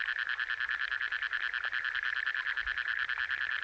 Lake Luknas, Lithuania, underwater activity
there is no footbridge from the last year visit, but there are a lot of underwater activities
Vyžuonos, Lithuania, 25 July